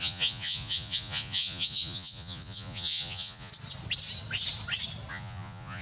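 Newborn baby monkey screaming in a rapid series of shrill squeals that fall in pitch, about three or four a second, with a brief pause near the end.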